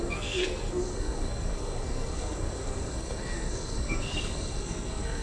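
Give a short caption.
Tropical rainforest ambience: a steady high insect drone, with short bird chirps now and then.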